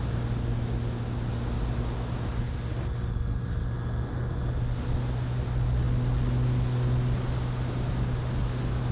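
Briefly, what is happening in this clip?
Bixler 2 model plane's electric motor and propeller running steadily in flight, heard from the camera mounted on the plane, with a constant low hum, a thin high whine and airflow noise, swelling slightly now and then with throttle.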